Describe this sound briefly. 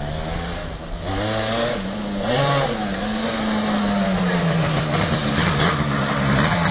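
Two-stroke Malaguti Fifty moped with a 70cc Polini cylinder kit being ridden, its engine revving up and down over and over so the pitch keeps rising and falling.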